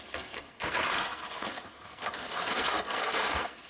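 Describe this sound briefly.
Dry leaf thatch rustling and crackling as bundles are handled and tucked over a bamboo roof frame.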